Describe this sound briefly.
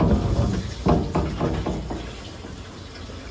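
Steady hiss of a nebulizer blowing mist into an oxygen cage, for inhalation therapy.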